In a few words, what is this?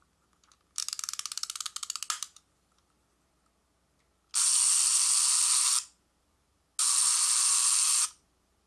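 toy shaver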